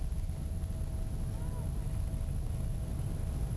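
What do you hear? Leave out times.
Steady loud rumble inside an airliner cabin during the landing roll, from the engines and the wheels running on the runway, with a faint steady hum above it.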